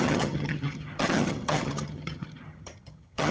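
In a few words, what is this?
shotgun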